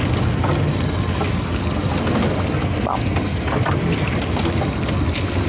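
Small boat's engine running steadily at a low hum, with a few light knocks and clicks from handling in the boat.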